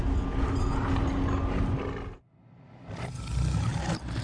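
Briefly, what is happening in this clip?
The Hulk roaring and straining, as film sound over a dramatic score.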